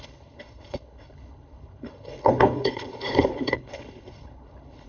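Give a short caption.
Glass mug and ceramic plate being handled on a desk.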